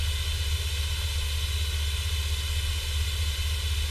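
A pause with no speech: a steady low hum with faint hiss underneath, the background noise of the call's audio.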